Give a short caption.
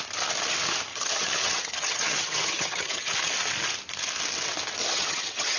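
Crinkling of clear plastic zip bags of round diamond-painting drills as they are handled and unwrapped: an uneven, crackly rustle with short pauses.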